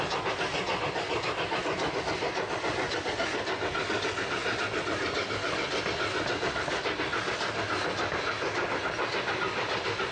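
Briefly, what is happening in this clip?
Narrow-gauge K-36 2-8-2 steam locomotive 488 working eastbound toward Cumbres Pass, its exhaust beating in a fast, even chuff.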